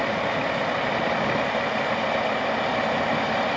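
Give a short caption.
570-horsepower John Deere 9570RX articulated track tractor running with a grain cart.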